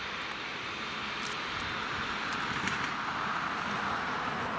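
Twin turbofan engines of an American Airlines Boeing 787 Dreamliner running as the airliner rolls along the airfield: a steady jet rush and whine that cuts in abruptly at the start and grows slightly louder.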